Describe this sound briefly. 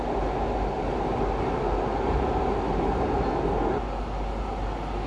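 Interior running noise of a Cologne Stadtbahn light-rail car under way: a steady rumble with a droning hum.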